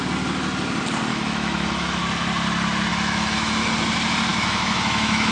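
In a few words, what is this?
car engine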